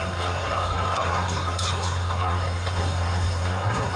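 Steady low hum of construction machinery engines running, with one sharp metallic clank about a second in and a few faint clicks.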